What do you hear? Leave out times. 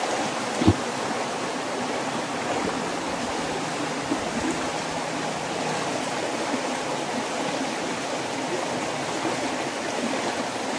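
Steady rush of flowing stream water.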